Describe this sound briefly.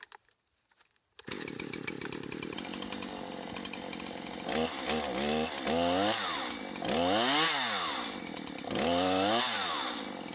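Poulan Pro two-stroke chainsaw being pull-started: a few short pulls.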